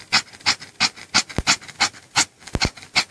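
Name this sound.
dog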